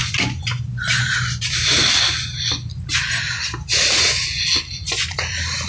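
Breathing and handling noise close to a phone's microphone: a string of short noisy puffs with a few light clicks, over a steady low hum.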